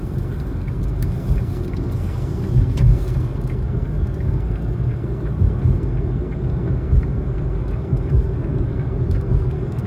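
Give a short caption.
Steady low rumble inside a moving car's cabin as it drives through a dust storm, with about four brief, louder low thumps.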